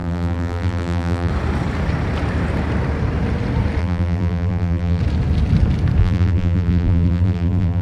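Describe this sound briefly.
Steady low rumble with wind on the microphone.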